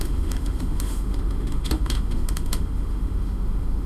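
Typing on a computer keyboard: a quick run of key clicks over the first three seconds, then it stops, over a steady low hum.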